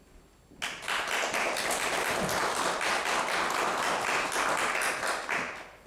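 Audience applauding. The applause starts about a second in and dies away after about five seconds.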